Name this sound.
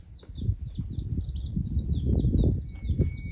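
bird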